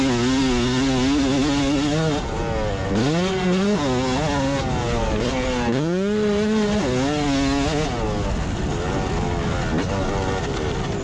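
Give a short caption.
Yamaha YZ250 single-cylinder two-stroke dirt bike engine being ridden hard, its pitch rising and dropping again and again as the throttle is opened and shut.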